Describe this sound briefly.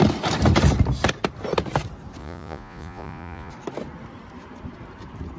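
Loose metal hand tools (files, screwdrivers and the like) clinking and clattering against each other in a cardboard box as a hand digs through them.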